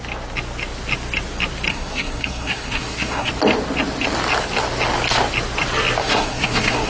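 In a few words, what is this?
clock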